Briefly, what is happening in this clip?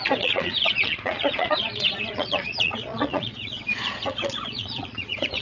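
A flock of chickens with many small chicks, clucking and cheeping: a continuous stream of short, overlapping calls.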